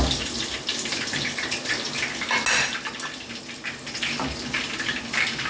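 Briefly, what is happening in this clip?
Breaded shrimp tempura deep-frying in a pan of hot oil, a steady sizzle. Metal tongs knock against the pan a few times, one knock sharper than the rest.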